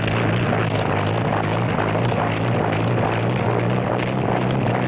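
Piston engine and spinning rotor running steadily: an even mechanical drone over a low hum.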